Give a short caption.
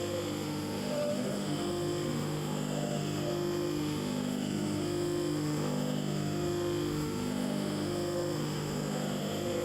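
Steady hum of aquarium pump and filter equipment, several low tones held without change, under a continuous high, evenly pulsing chirping like crickets.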